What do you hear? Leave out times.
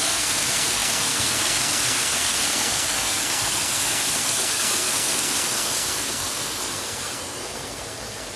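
Steady rush of flowing stream water.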